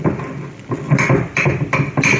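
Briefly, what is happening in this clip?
Metal utensil stirring and mashing butter in a ceramic bowl, clinking against the bowl's side.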